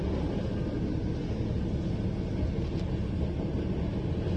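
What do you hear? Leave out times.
Freight train of covered hopper cars rolling past.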